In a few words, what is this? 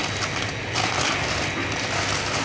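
plastic bag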